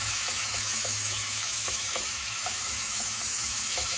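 Chopped garlic and shallots sizzling in hot oil in a pot as a wooden spatula stirs them: a steady hiss with small scattered crackles.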